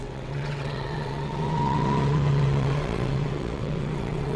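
A motor vehicle going past, its engine hum swelling to a peak about two seconds in and then fading.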